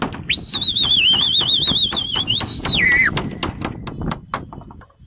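A man whistling shrilly through his fingers to his flock of pigeons in flight: one long high whistle of about three seconds that warbles in the middle and drops in pitch at the end. Scattered sharp clicks and knocks sound through the first few seconds.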